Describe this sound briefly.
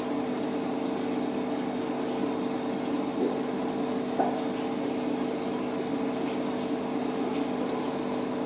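Aquarium pump and filter running steadily: a constant hum over the sound of moving water, with a few faint ticks.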